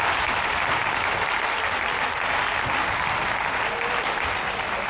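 Crowd clapping and applauding steadily during a badminton rally, with a sharp racket strike on the shuttlecock about four seconds in.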